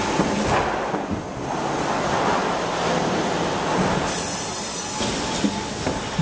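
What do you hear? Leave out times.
Sawmill machinery running: a dense, steady rumble and clatter from the log conveyors and log-handling equipment.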